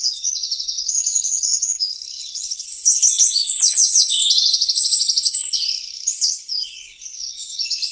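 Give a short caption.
A dense chorus of small birds chirping and trilling, with many overlapping rapid high calls going on without a break.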